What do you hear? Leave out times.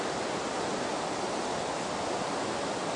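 Mountain stream rushing steadily over rocks.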